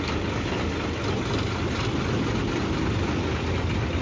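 Heavy truck's diesel engine running steadily at low revs, a continuous low hum.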